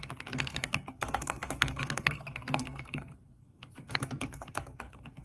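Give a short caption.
Fast typing on a computer keyboard with backlit keys.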